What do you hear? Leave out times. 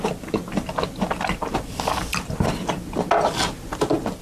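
Close-miked chewing of raw beef yukhoe, with rapid wet mouth clicks throughout.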